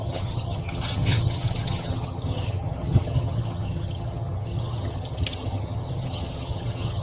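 Outdoor woodland ambience: a steady insect buzz over a low hum, with faint scattered clicks and a single thump about two and a half seconds in.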